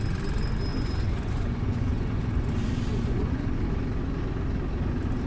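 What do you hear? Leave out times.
Scania OmniLink CK270UB city bus heard from inside.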